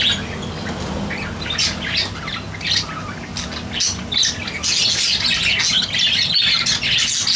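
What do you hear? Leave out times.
Rosy-faced lovebirds chattering, a constant run of rapid shrill chirps and squawks with brief pauses.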